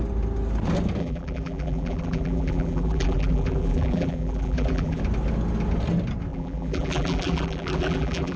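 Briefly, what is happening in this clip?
CAT 304 CR mini excavator working dirt: its diesel engine and hydraulics run steadily, with a pitch that shifts as the load changes. Frequent knocks and clanks from the bucket and tracks come through.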